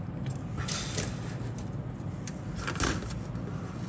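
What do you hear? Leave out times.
Plastic model-kit parts and sprue handled by hand: rustling and light scraping.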